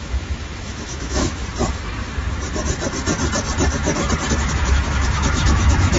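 Pencil scratching on drawing paper in shading strokes: faint and scattered at first, then from about a third of the way in a fast, even back-and-forth hatching rhythm that slowly gets louder.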